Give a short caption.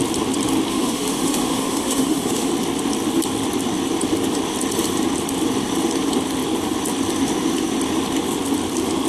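Underwater ambience from a scuba diver's camera.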